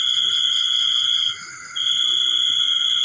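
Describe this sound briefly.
Night chorus of small frogs and insects.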